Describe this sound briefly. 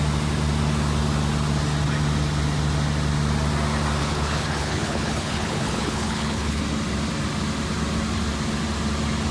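Steady drone of a Cessna 172's piston engine and propeller in cruise, heard inside the cabin.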